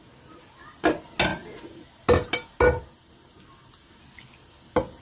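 Kitchenware being handled, with sharp clinks and knocks of glass and metal dishes: two about a second in, a quick run of three a little later, and a last one near the end.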